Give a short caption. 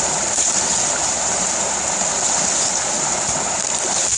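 Creek water running steadily, with scattered crunches and rustles of footsteps through dry leaves and brush.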